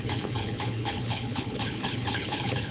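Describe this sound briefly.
Wire whisk stirring a thick, cooking ube mixture in a metal pot, its wires scraping and ticking against the pot in quick, steady strokes, over a low steady hum.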